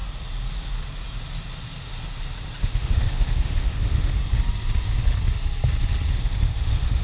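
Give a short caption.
Heavy wind rumble on the camera microphone over a motorboat under way at speed: a Honda four-stroke outboard running, with water rushing in the wake.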